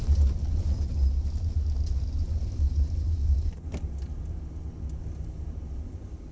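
Steady low rumble of a moving car heard from inside the cabin. It drops abruptly to a quieter level about three and a half seconds in.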